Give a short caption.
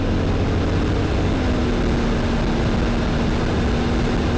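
In-cabin sound of the Brabus Rocket 900's twin-turbo V12 at full throttle near top speed, with heavy wind and road noise.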